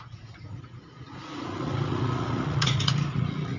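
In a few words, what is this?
vehicle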